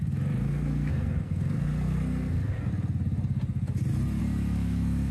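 The go-kart's GY6 150cc four-stroke single-cylinder engine running, its revs rising and falling a couple of times.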